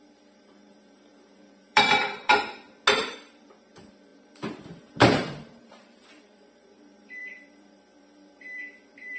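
Philco microwave oven being loaded: a series of clunks and knocks from the door and the glass dish going in, the loudest about five seconds in as the door is shut, followed by three short keypad beeps as the one-minute cooking time is entered.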